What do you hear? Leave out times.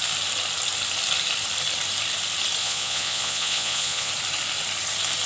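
Ground spice paste sizzling steadily as it fries in oil in an aluminium wok.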